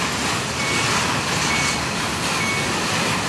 encountering another cargo train. this time a longer unit. rumbling just in front of the mics. trains pass through here almost every 15 minutes or so. day and night.
Poznan, Poland, 25 May 2014